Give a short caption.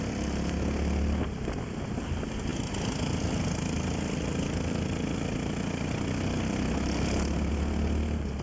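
Single-cylinder Briggs & Stratton LO206 four-stroke kart engine under racing throttle, its pitch climbing and dropping several times as it accelerates and slows through corners, with a steady hiss over it.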